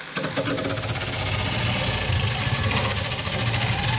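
A cordless drill spins a 50-grit grinding disc against cured epoxy, giving a steady motor whir with the rasp of the coarse abrasive. The disc is grinding down lumps in an epoxy caulking bead along the hull's chine.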